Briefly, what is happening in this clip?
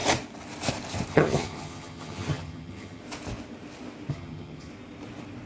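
Handling noise from black foam clogs being turned over by hand in their cardboard box.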